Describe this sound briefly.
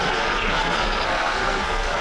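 Steady outdoor ambience: an even hiss, with a few faint short chirps.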